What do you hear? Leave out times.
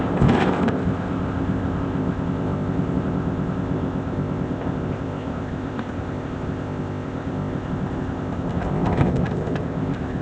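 Car engine hum and road noise heard from inside the cabin while driving steadily.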